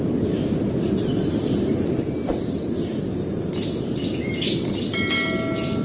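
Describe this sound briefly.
Steady low outdoor background noise.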